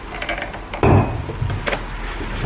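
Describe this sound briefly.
Six-packs of glass bottles being set down on a kitchen counter.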